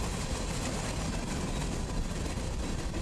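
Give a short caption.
Freight cars of a long train rolling past close by: a steady, loud noise of steel wheels running on the rails.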